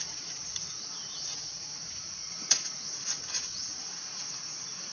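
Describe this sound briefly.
Steady high-pitched drone of an insect chorus, with scattered small clicks and rustles.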